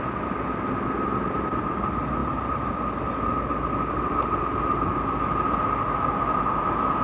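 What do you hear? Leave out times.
Electric locomotive approaching, its running noise growing steadily louder over the whole stretch with a steady high whine.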